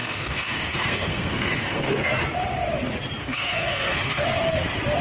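Lumps of spinach and gram-flour batter dropped into hot mustard oil in a kadai, frying with a sharp sizzle that flares up right at the start and again about three seconds in, then settles.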